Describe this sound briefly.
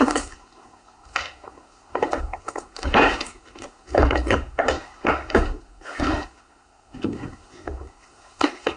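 Handling noise from a plastic electric chainsaw body being moved about and set down on a metal-topped bench: irregular clusters of clicks, knocks and dull thumps with short pauses between.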